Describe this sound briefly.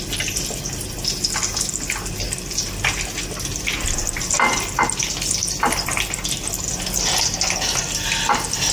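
Breaded chicken deep-frying in a pot of oil, a steady sizzle.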